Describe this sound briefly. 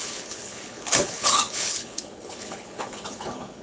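Plastic-wrapped T-fal nonstick pots with glass lids being handled in a cardboard box: plastic film crinkling and cardboard rustling, with a few sharp knocks and clinks.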